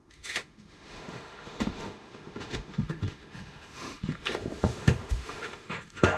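A hand conduit bender and a length of 3/4-inch EMT steel conduit handled on a concrete walk: scattered knocks and scrapes, then metal clanks with a short ring near the end as the conduit is set into the bender.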